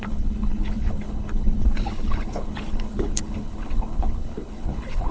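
Strong wind buffeting the microphone on a small fishing boat, with water slapping the hull, a steady low hum, and a few small clicks and knocks.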